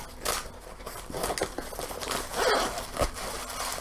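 Handling noise from a small item being opened: a run of short rasping scrapes and rustles, with a sharp one about half a second in and a small click near the end.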